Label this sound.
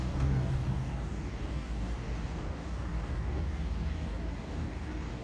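traffic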